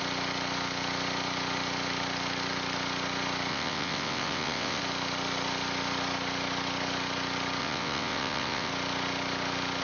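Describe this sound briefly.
Honda four-stroke engine on a 2800 PSI gas pressure washer running steadily under load, with the hiss of the high-pressure water jet striking stone.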